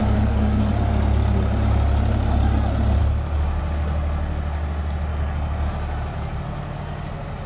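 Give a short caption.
Two farm tractors, a Powertrac Euro 50 and a Massey Ferguson 7250, running hard with their diesel engines under load in a tug-of-war pull.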